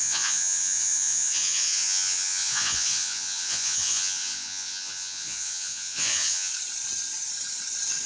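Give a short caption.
Lego Technic bucket wheel excavator model running: its motors and plastic gear trains give a steady high whine under constant irregular clicking and rattling of plastic parts.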